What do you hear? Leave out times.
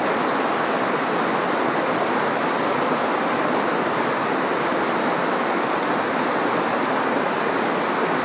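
River water rushing steadily, an even wash of sound that holds at one level throughout.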